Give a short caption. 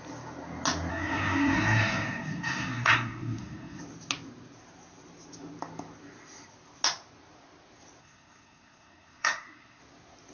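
Silicone pop-it fidget toy having its bubbles pressed through one at a time.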